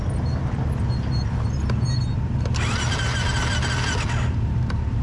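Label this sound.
ATV starter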